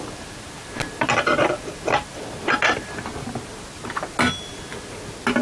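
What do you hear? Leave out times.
Scattered metal clicks and short clattering rattles from a socket ratchet and the differential housing being handled, as the pinion flange nut is tightened to take up the bearing end float.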